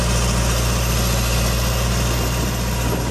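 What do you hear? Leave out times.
Case 1840 skid steer's four-cylinder diesel engine running steadily as the loader works and drives.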